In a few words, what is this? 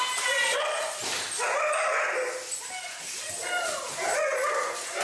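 dog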